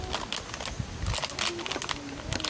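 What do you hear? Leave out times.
Plastic packet of flour crinkling and rustling as it is handled, shaken and poured onto a plastic plate: a scattered series of short, sharp crackles and taps.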